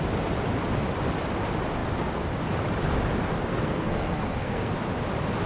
On the coast, sound of the waves
Zoom H6 +Rode NT4
Taitung County, Taiwan, 29 October 2014, 12:23